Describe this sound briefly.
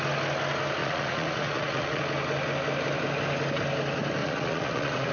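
Duramax V8 turbodiesel pickup engine idling steadily, with no revving.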